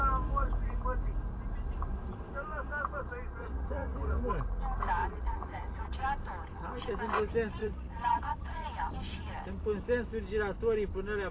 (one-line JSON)
{"title": "Chiajna, Romania - On the ring road with Ion", "date": "2016-05-19 08:30:00", "description": "Given a ride by Ion, he is navigating his van along the patchwork of Bucharest's ring road", "latitude": "44.44", "longitude": "25.97", "altitude": "95", "timezone": "Europe/Bucharest"}